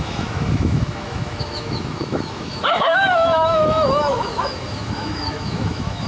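A single drawn-out animal cry, about a second and a half long, high and falling slightly in pitch, about halfway in. Faint high bird chirps are heard around it, over a low rumble.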